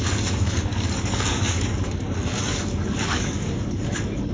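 Thin plastic bag full of water crinkling and rustling as it is twisted and knotted shut by hand, over a low steady hum.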